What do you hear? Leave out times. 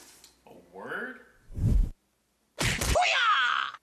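A cardboard shipping box being handled and its flaps opened, with papery rustling and crackling.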